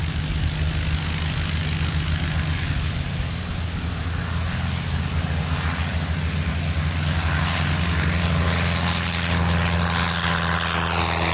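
Light aircraft's piston engine and propeller running at takeoff power as a Cub-style high-wing plane rolls down the runway and climbs away. It is steady and loud, growing a little louder about two-thirds of the way through as the plane passes.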